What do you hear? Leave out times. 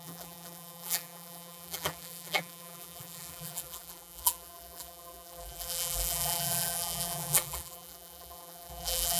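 A small handheld DC-motor drill drilling holes in a copper-clad circuit board, one hole after another.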